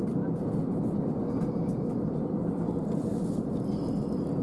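Steady, even cabin noise of a jet airliner in flight, heard from inside the cabin, with a few faint ticks.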